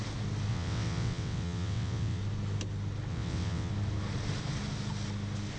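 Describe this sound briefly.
A small fishing boat's motor running under way: a steady low engine hum over wind on the microphone and water rushing past the hull.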